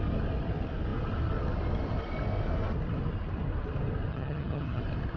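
Steady rumbling wind and road noise from a bicycle on the move through city streets.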